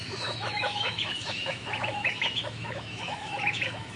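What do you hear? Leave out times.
A group of ducklings peeping continuously, many short high-pitched peeps overlapping, some with small upward glides.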